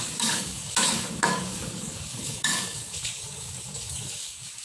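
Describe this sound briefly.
Pork, prawns and squid sizzling in a hot wok while a metal spatula stirs and scrapes against the pan.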